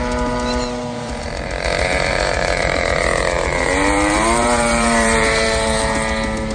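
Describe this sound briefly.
The 50cc gasoline engine of a radio-controlled biplane in flight, running with a steady buzzing drone.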